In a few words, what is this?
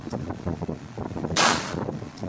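handgun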